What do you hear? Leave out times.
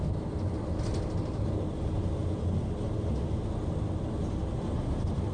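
Locomotive moving, heard from its cab: a steady low rumble of the running train, with a couple of brief sharper sounds early on top of it.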